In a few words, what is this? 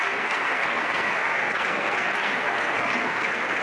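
applause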